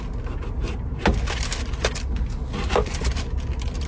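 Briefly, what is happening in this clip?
Knife cutting food on a cutting board.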